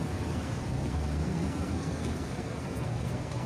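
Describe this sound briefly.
Outdoor street noise.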